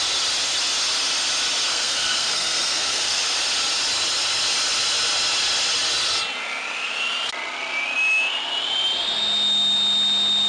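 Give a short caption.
Petrol brick saw with a 4.5 hp Subaru Robin engine, its water-cooled 16-inch diamond blade cutting brick and concrete block: a loud gritty hiss of blade on masonry over the engine.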